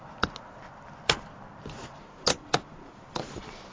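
Sharp plastic clicks and knocks, about five of them at irregular intervals, as yellow plastic anchor guide clips are pressed onto a car seat's anchor bars, with a brief rustle of handling about three seconds in.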